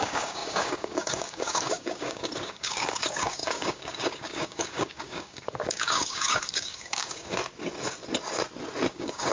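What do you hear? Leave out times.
Close-miked crunching and chewing of spoonfuls of powdery frost ice: a dense, continuous run of crisp crackles and crunches as the frozen ice is bitten and broken down in the mouth.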